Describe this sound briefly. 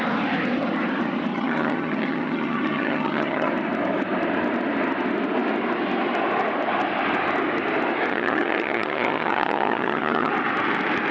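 Eurofighter Typhoon's twin EJ200 jet engines running loud and steady through a display pass.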